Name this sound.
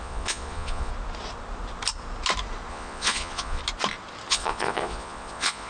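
rifle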